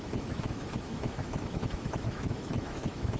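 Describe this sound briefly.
Irregular light taps and clicks of a stylus writing on a pen tablet as a number is hand-written, with faint background hiss.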